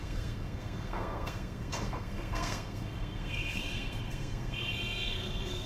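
Steady low hum with a few light clicks and taps from a phone's circuit board and frame being handled. A brief high thin tone sounds twice in the middle, and a dull knock comes near the end.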